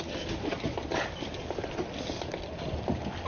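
Footsteps of a person walking on asphalt: a string of irregular short knocks and scuffs over a steady outdoor background hiss, with one sharper knock just after the start.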